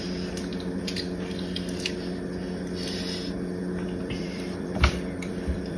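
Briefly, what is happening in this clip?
A steady low hum with a few faint clicks and knocks.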